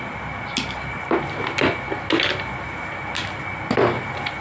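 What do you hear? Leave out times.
Irregular sharp clicks and knocks of hard plastic and metal parts as a stand fan's broken plastic neck is unscrewed with a screwdriver and pried apart from its joint, about a dozen in all, with one louder knock late on.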